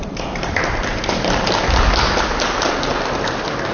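Audience applauding, the clapping thinning out near the end.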